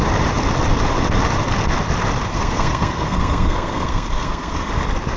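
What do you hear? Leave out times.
Skateboard wheels rolling fast downhill on an asphalt path: a steady rumble, with scattered sharp clicks and knocks from the board and wind on the microphone.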